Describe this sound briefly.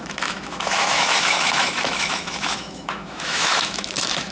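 A foil snack pouch crinkling as dried whole crickets are poured out of it onto a plate, the dry insects pattering and clicking as they land.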